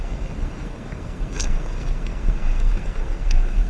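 Low rumble of wind on the camera microphone, with a few faint brief clicks, the clearest about one and a half seconds in and another near the end.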